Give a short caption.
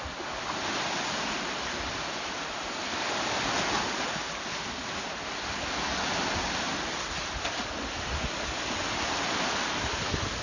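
Small Black Sea waves washing onto a sandy beach.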